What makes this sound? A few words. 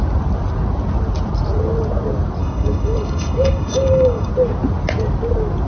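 bird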